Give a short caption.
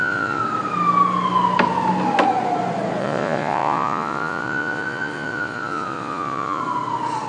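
Emergency vehicle siren wailing: each cycle rises quickly in pitch.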